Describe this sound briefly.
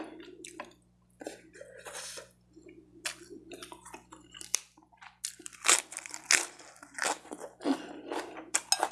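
A person chewing and crunching mouthfuls of raw lettuce leaves and fried rice, close to the microphone, with many sharp, irregular crunches.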